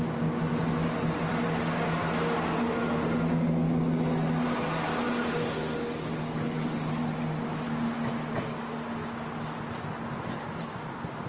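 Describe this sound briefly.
Class 171 Turbostar diesel multiple unit pulling out of the station, its underfloor diesel engines giving a steady drone over the rumble of wheels on rail. The sound slowly fades as the train draws away.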